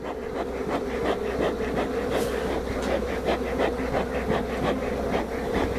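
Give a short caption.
A honeybee colony buzzing in a steady, many-voiced hum, stirred up as its traditional log hive is smoked and opened, with scattered light clicks through it.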